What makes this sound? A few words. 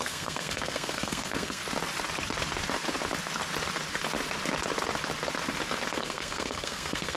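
rain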